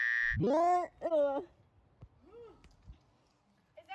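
A young woman's high-pitched shriek, held steady and cut off about half a second in, followed by two swooping vocal cries, then only faint rustles.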